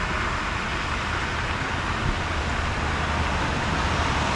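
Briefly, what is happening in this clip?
Steady road rumble and hiss.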